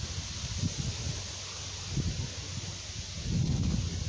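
Wind buffeting the microphone in irregular low gusts, the strongest near the end, over a steady outdoor hiss of rustling leaves.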